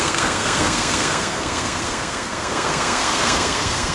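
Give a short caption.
Surf breaking and washing over rocks below, a steady rushing wash that swells and eases slowly, with wind buffeting the microphone.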